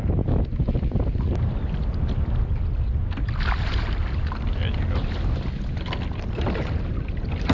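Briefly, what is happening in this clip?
Wind buffeting the camera microphone in a heavy, steady low rumble.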